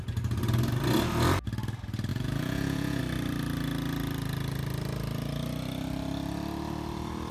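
Motorcycle-sidecar (tricycle) engine running loud and close, briefly revved. After a short break the engine pulls away, its pitch dipping and then rising steadily as it accelerates.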